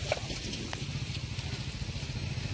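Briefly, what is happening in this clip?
A vehicle engine running steadily at idle, a low rumble, with a few short clicks over it.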